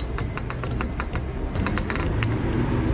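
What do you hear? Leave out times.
A bottle of fuel additive being emptied into a car's fuel filler neck.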